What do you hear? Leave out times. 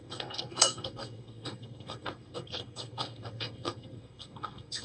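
Close-miked chewing of a mouthful of stir-fried spicy mustard greens and rice.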